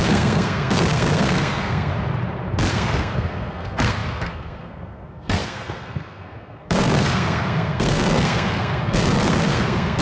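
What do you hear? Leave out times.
Daytime fireworks display.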